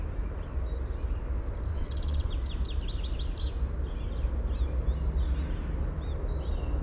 monheim, schleider weg, weg am feld
am frühen abend, blick auf felder, im hintergrund verkehrsgeräusche der nahen autobahn
soundmap nrw:
social ambiences, topographic field recordings